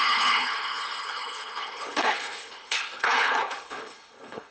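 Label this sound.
electric motor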